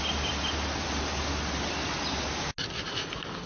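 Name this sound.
birds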